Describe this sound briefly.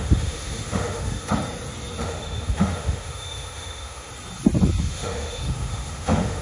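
Western Maryland Scenic Railroad No. 1309, a 2-6-6-2 articulated steam locomotive, idling and puffing.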